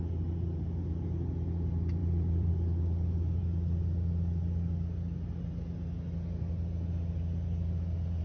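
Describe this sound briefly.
Steady, loud drone of a turboprop airliner's engines and propellers, heard from inside the passenger cabin in flight.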